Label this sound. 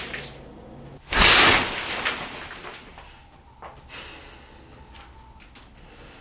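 shower curtain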